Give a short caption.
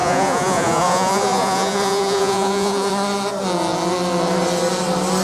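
Several off-road motorcycles racing on sand, their engines revving together with pitches that waver up and down.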